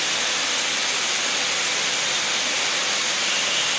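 Steady, even hiss of background noise with nothing else standing out: room tone of a quiet pause.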